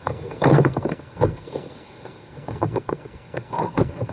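Handling noise from assembling a casket prop: a few scattered knocks and clicks as connecting pipes are lined up and locking pins pushed in. The loudest knock comes a little under a second in.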